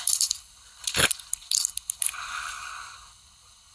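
Handling noise from small corked glass bottles being held up and moved in the hand: a few faint clicks and taps, then a soft rustle a little past halfway.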